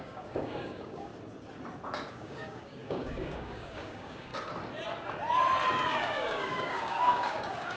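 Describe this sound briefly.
Candlepin bowling alley: balls knocking and clattering into pins and lanes several times.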